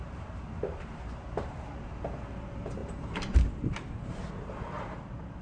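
An interior door is handled and opened: light clicks and knocks, then a louder thump with clicks about three and a half seconds in, over a low steady rumble.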